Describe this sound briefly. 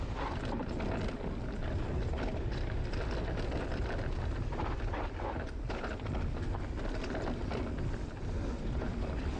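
Mountain bike riding a rough trail: a steady rumble of wind buffeting the microphone, with many short knocks and rattles from the tyres and bike over the ground.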